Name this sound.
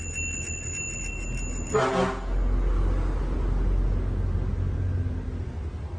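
bicycle bell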